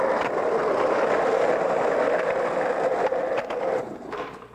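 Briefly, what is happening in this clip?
Skateboard wheels rolling on asphalt and concrete, a steady roar.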